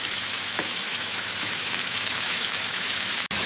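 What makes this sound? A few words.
frying meat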